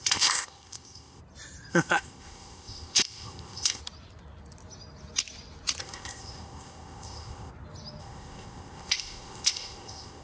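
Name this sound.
flint knapping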